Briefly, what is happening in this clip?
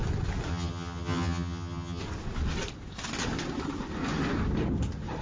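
Racing pigeons cooing at the loft entrance, with short bursts of wing flapping as birds take off and land.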